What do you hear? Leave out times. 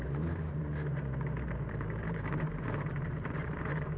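Off-road racing buggy's engine running under light throttle while driving slowly over dirt, heard from on board.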